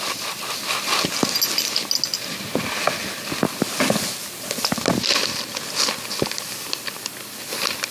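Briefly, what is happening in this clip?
Irregular rustling, scuffing and small clicks of a blanket being bitten and pawed by a Savannah cat.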